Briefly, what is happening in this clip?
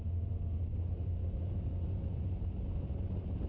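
Onboard sound of a Spec Miata race car at speed: the Mazda Miata's four-cylinder engine running hard under a heavy low rumble of wind buffeting on the camera microphone. The engine note climbs slowly and drops back a few times as the car pulls through the gears.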